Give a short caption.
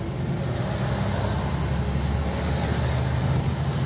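Scania OmniLink city bus heard from inside the passenger cabin while driving.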